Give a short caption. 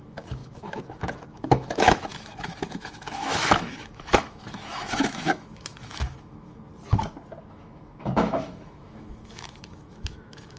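Plastic shrink-wrap being torn off a cardboard trading-card box and crumpled, with the box and its foil card packs handled.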